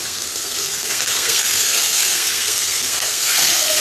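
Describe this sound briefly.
Hilsa steaks frying in hot mustard oil in a pan.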